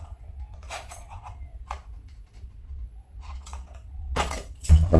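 A small cardboard puzzle box being handled and its plastic wrap slit with a box cutter: scattered light clicks and scrapes, busier and louder about four seconds in.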